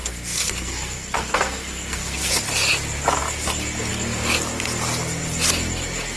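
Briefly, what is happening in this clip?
Corn cobs and small pumpkins being lifted out of a woven bamboo basket and laid on a bamboo tray: scattered faint rustles of corn husks and soft knocks of the produce, over a faint low hum.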